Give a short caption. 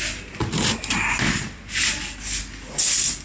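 Irregular rustling, scraping and sharp clicks of a handheld phone being handled right at its microphone.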